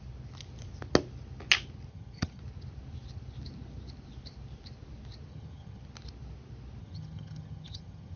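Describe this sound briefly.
Scissors snipping through soft sticks.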